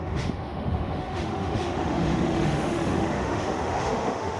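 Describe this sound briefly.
Madurai–Chandigarh Superfast Express, an electric-hauled Indian Railways passenger train, passing close by slowly.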